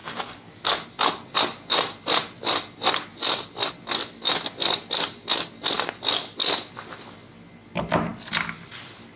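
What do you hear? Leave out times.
Corn-starch-dusted potato sticks being shaken in a stainless wire-mesh basket.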